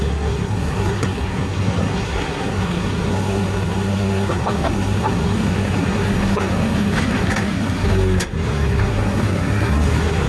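Kubota engine running steadily while the machine pulls on a cable rigged to a hung-up tree. About eight seconds in, the engine note drops and there is a single sharp click.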